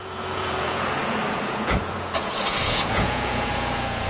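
A Toyota SUV's engine running as the vehicle moves off slowly, with sharp knocks about two and three seconds in.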